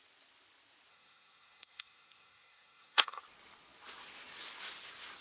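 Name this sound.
paper towel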